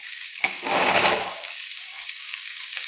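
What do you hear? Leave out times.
Small rava-coated fish sizzling in oil on a flat pan, a steady high hiss.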